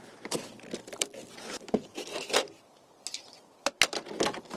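Plastic trim clips popping out and the door card of a Land Rover Freelander rustling and knocking as it is levered off the door with a screwdriver. There are scattered clicks throughout, with two sharp clicks close together about four seconds in.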